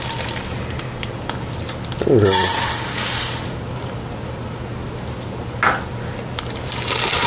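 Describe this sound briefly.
Plastic bag of dry rice crinkling and uncooked rice grains pouring, in a few short rushes, into a measuring cup and a metal saucepan.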